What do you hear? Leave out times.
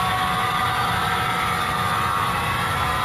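Model train running past on the layout track.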